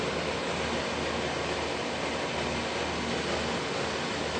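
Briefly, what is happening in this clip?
6FW-PC2 corn peeling and milling machine running steadily with a constant mechanical drone, as cracked corn grits stream from its outlet into a plastic basin.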